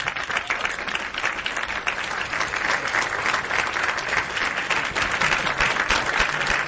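An audience applauding, a dense, even clatter of many hands clapping that stops abruptly shortly before the end.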